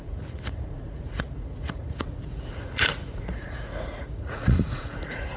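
Blue slime being squeezed and kneaded by hand, giving irregular sharp clicks and pops, loudest about two and a half seconds in, with a dull thump a little before the end.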